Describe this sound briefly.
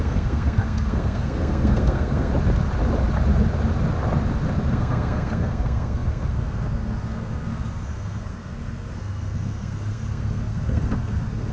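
Pickup truck driving.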